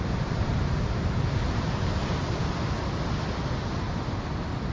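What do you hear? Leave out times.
Wind blowing across the microphone: a steady rumbling buffet with a rushing noise over it.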